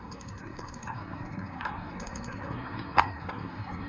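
A few faint, isolated clicks of a computer mouse and keyboard over near silence. The loudest comes a little after three seconds in.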